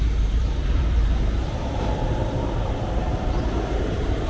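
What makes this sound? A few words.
outdoor ambience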